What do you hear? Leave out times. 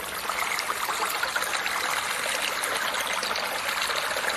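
Muddy rainwater runoff pouring over an edge into an eroded gully.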